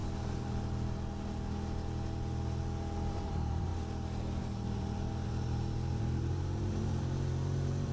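A 2006 Ducati Monster 620's air-cooled L-twin engine running under way on the road, heard from the rider's seat. Its note dips briefly about three seconds in, then climbs steadily as the bike picks up speed.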